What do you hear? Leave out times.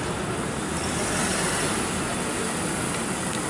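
Steady noise of a car running, starting and cutting off abruptly.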